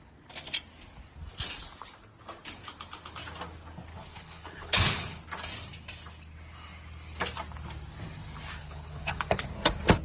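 A house door being handled: scattered knocks and clicks, with a louder thump about halfway through and a quick cluster of latch clicks near the end as a white panel door swings open. Under them runs a low steady rumble.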